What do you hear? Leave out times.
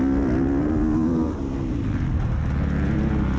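KTM motocross bike engine revving hard and easing off again and again as the rider accelerates, shifts and brakes around the track.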